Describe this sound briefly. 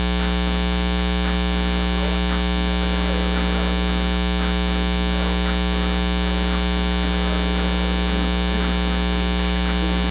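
Loud, steady 60 Hz mains hum with a buzz on top, unchanging throughout. It is ground-loop interference induced into the recording by powering the camera from its AC adapter while filming.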